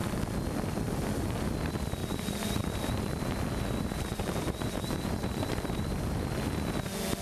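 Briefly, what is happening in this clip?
Quadcopter drone's motors and propellers running in steady flight, heard through its own onboard camera: a steady high whine that wavers slightly, over loud wind noise on the microphone.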